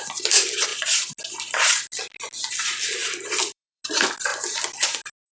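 Paper pages and lace trim of a handmade junk journal rustling and brushing as they are turned and handled, in irregular scrapes with one sharp tap about half a second in. The handling goes quiet near the end, broken by a single short click.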